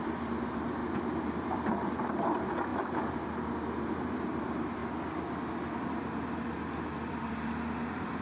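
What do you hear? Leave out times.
Hyundai 220-9S crawler excavator's diesel engine running steadily while it works its boom and bucket.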